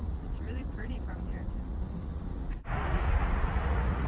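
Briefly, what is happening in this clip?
Outdoor ambient noise: a steady high hiss over a low rumble, with a few faint wavering chirp-like sounds.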